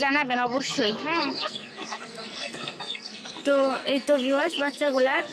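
A brood of young chicks peeping and cheeping continuously, many short wavering calls overlapping.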